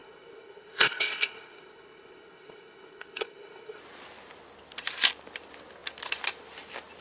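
A single sharp shot from a pre-charged pneumatic air rifle about half a second in, with a short fading tail, followed by several much quieter clicks from handling the rifle.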